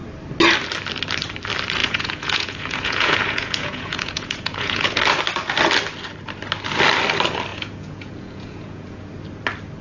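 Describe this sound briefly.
Crinkling and rustling of a plastic salad-topping packet being handled and tipped, in several bursts, with croutons scattered onto lettuce.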